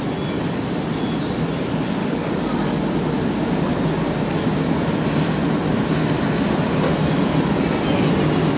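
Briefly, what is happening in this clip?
JR 719 series two-car AC electric train pulling into the station and slowing to a stop, its running noise growing louder as it draws alongside.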